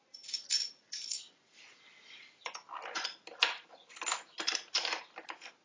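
Small metal parts clinking and tapping as a bolt, aluminum washer and thin metal cover are handled and fitted to a motorcycle's exhaust hanger mount: a scattered run of light, bright metallic clinks, closer together in the second half.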